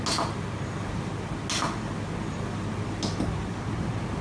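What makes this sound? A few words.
membrane keypad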